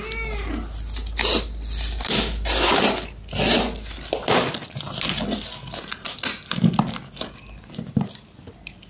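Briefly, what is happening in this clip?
Plastic wrap and packing tape being torn and peeled off a cardboard parcel: repeated ripping and crinkling, with a few short pitched sounds that rise and fall.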